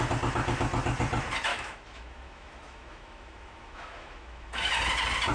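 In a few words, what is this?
motorcycle engine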